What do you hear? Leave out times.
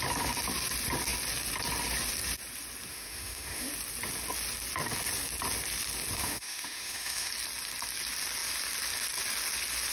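Diced onion and pickled jalapeños sizzling steadily in a nonstick frying pan, stirred with a wooden spatula that now and then clicks and scrapes against the pan.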